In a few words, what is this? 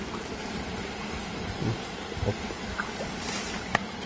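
ambient noise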